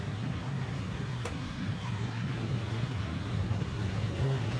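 Steady street traffic noise with a low engine hum.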